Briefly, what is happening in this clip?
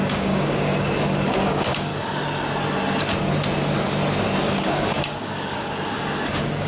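Automatic cotton swab making machine running: a steady low hum under rapid, irregular clicking and clattering of its mechanism.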